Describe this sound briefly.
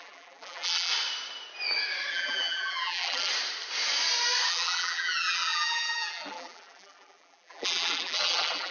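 A man's breathy, wordless vocal sounds sliding down in pitch after a dumbbell set. Later comes a run of sharp clicks and knocks as the phone recording is handled and picked up.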